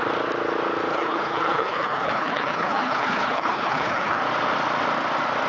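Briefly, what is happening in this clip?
Yamaha XT660R single-cylinder engine running steadily at a cruise of about 60 km/h, heard from on the bike with wind rushing over the microphone. Other motorcycles' engines run close around it.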